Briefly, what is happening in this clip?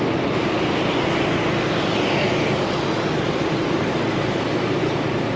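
Steady road noise of riding through city traffic on a motorbike: scooter and car engines running, with tyre and wind noise.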